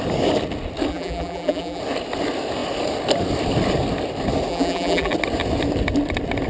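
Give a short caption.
Wind rumbling on the microphone of a handlebar-mounted camera on a mountain bike, mixed with the bike rattling over a rough, rocky trail.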